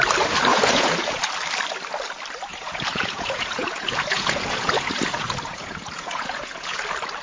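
Shallow river water splashing and sloshing in irregular bursts as a netted brown trout is handled and released, over the steady rush of the river current.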